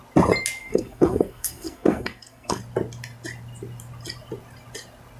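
Homemade slime being pressed and poked with the fingers, trapped air popping out in sharp, irregular clicks and pops, the loudest ones in the first two seconds and smaller ones after.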